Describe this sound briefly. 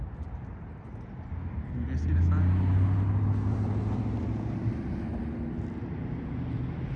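Road traffic.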